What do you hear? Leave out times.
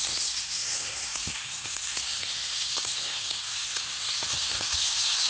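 Pork pieces frying in a small steel frying pan over an open campfire: a steady sizzling hiss with scattered pops.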